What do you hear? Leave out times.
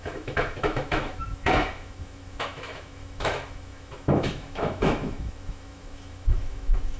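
Scattered knocks, clicks and clatter of household objects being handled in a kitchen, with a few dull thumps late on.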